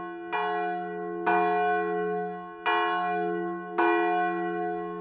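Church bell tolling, struck five times about a second apart, each stroke ringing on into the next.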